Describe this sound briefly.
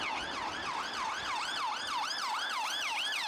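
Emergency vehicle siren.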